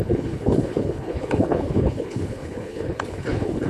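Wind buffeting a handheld phone's microphone: an uneven low rumble that rises and falls in gusts.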